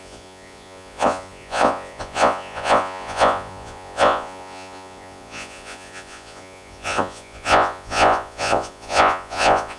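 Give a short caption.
Chef's knife chopping radishes on a wooden cutting board. It comes in groups of sharp knocks.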